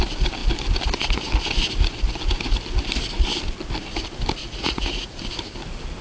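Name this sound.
rustling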